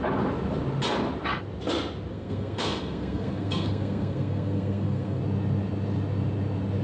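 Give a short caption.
A run of about six short scrapes and knocks, as things are handled behind a counter, over a steady low hum.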